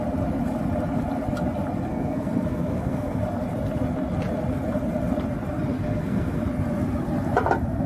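Soup boiling hard in a steel wok, a steady low bubbling rush. About seven and a half seconds in, the metal lid is set on the wok with a short clank.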